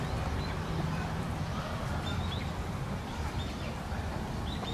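Steady low background rumble with several short, high bird chirps scattered through.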